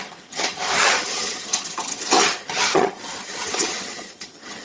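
Foam packing end caps and plastic wrap rustling and rubbing as they are pulled off a small boxed device, with a few short sharper scrapes in the middle.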